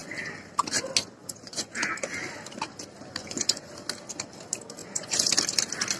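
A St. Bernard licking and lapping water at a tap: faint, irregular wet clicks and slurps, with a slightly louder slurp about five and a half seconds in.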